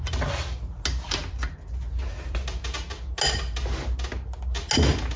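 Metal spanner clicking and clinking on the cylinder head bolts of a motorcycle engine as they are loosened, with two sharp metallic knocks about three and four and a half seconds in.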